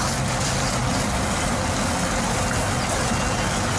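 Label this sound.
truck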